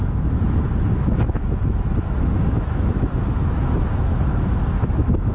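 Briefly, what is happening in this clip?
Wind rushing over the microphone of a vehicle-mounted camera, with the low drone of the moving vehicle and its tyres on the road underneath. Steady throughout.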